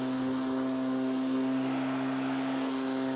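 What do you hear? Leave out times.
Lawnmower engine running steadily at one speed, its pitch holding even throughout.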